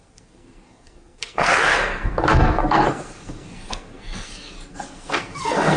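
Rustling and knocking from a camera being handled against a hooded sweatshirt, in two loud bouts, one about one and a half seconds in and one near the end, with a few sharp clicks.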